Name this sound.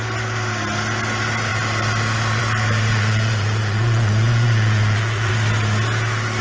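timber harvester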